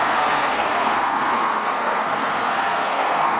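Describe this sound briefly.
Road traffic: vehicles passing one after another.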